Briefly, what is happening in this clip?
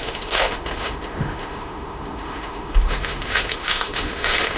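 Trading-card pack wrappers being torn open and crinkled, with cards being handled: faint, scattered rips, rustles and clicks.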